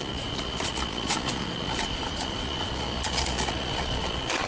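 Light ticks and crackles from a new pack of aluminum foil being handled and opened, with a quick cluster of crackles near the end.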